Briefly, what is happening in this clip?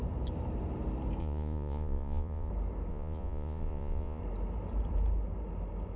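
Car cabin noise while driving: a steady low rumble of engine and road, heard from inside the car.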